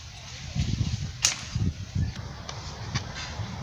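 A hoe chopping into loose soil and leaves in a compost pit: a few dull thuds, with one sharp click about one and a half seconds in as the blade strikes something hard.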